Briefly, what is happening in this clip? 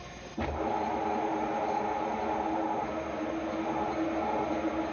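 Large Mazak manual lathe cutting 17-4 PH stainless steel, a loud steady machining noise with a held tone.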